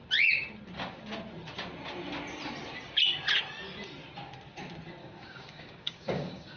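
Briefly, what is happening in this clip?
Small pet parrots (budgerigars and a lovebird) in an aviary chirping.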